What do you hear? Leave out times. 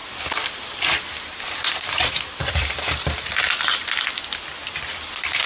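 Foam-bead slime (floam) crackling and crunching as fingers press into and knead it, a dense run of irregular small pops.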